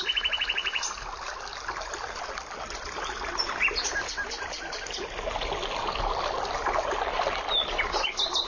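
Running water with birds chirping over it: a rapid trill near the start and short rising chirps here and there.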